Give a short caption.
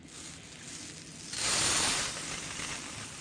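Small dried beans poured in several pours into a stainless steel bowl, a rattling hiss of hard grains hitting metal, loudest on the first and last pours.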